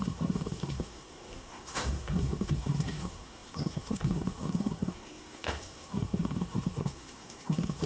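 A kitchen knife cutting lengthwise through raw zucchini: bursts of crisp, rapid crackling about a second long, one per cut, repeated about six times, with a few sharp snaps among them.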